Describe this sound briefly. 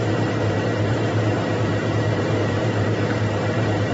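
A steady low hum under an even hiss, unchanging throughout, with no distinct events standing out.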